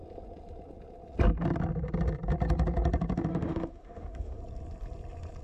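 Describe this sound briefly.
Underwater sound: a steady motor drone over a low rumble.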